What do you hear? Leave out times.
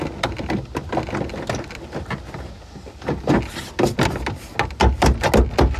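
Plastic interior trim panel of a 2012 Toyota RAV4's rear hatch being refitted: sharp clicks and dull thumps in several bursts as the panel is pressed and knocked onto its retaining clips.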